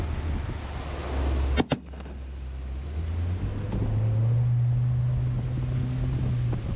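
A single sharp rifle shot about one and a half seconds in, over the steady hum of a small boat's outboard motor. The motor runs faster and higher in pitch from about three and a half seconds in, easing back near the end.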